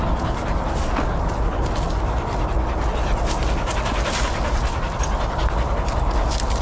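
A dog panting close by, with footsteps crunching on a dirt path.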